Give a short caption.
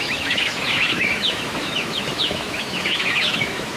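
Birds chirping and trilling all around.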